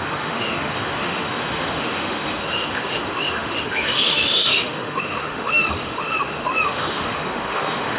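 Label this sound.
ocean waves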